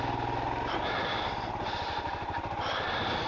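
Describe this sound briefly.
Royal Enfield Himalayan's single-cylinder engine running at steady low revs under riding noise.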